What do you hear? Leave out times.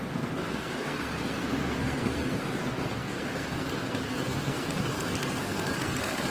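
Model trains running on a layout.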